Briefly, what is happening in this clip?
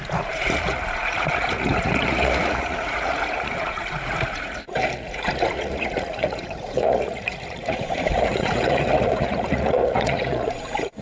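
Sea water sloshing and gurgling around a camera held at and below the surface, uneven and swelling.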